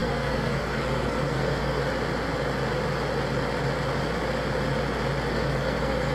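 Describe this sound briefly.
A few sharp clicks from a hand lighter at the head of a propane torch.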